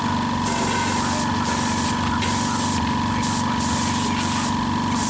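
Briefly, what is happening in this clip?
Spray gun hissing in bursts as clear coat is sprayed onto a bicycle frame, the trigger let off briefly several times. Under it, an air compressor runs with a steady hum.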